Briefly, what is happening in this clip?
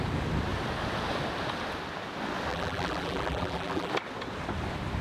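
Rushing water and wind on a sailing yacht under sail in a choppy sea: waves breaking along the hull, with wind blowing over the microphone.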